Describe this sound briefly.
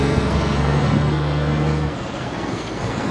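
Isuzu heavy truck's diesel engine running as it drives through, with tyre and road noise.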